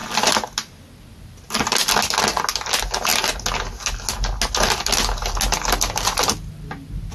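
Plastic cereal bag crinkling and small crunchy chocolate cereal pieces clicking as they are handled and sorted through, in quick irregular clicks. There is a pause of about a second near the start.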